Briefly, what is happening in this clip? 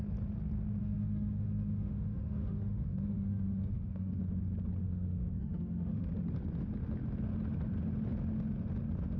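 Motorcycle on the move: a steady low rush of wind on the microphone over the engine running, with no break.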